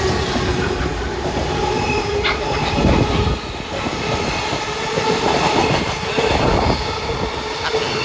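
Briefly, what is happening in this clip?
JR Freight EH500 electric locomotive hauling a container freight train past at speed.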